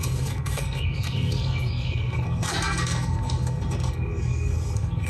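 Small birds chirping in the background over a steady low rumble, with two brief rustling sounds, one about two and a half seconds in and one near the end.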